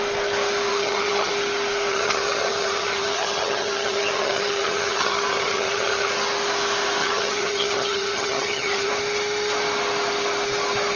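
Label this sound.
vacuum cleaner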